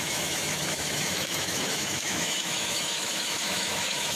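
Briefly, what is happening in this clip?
WMM (wet mix macadam) plant running: conveyor belts and the mixer moving crushed stone aggregate, heard as a steady, dense rush and rattle of stone like heavy rain.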